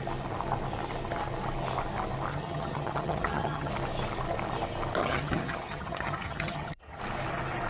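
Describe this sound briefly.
Rice and chicken pulao boiling hard in water in a pot: steady dense bubbling and popping.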